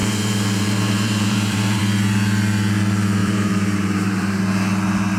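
Motorised hang-glider trike's engine driving its pusher propeller, a steady drone through the takeoff run and liftoff.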